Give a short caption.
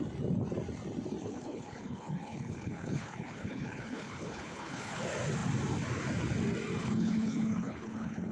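Motorcycle riding along a road, heard from on the bike: a steady engine hum mixed with rough road and wind noise.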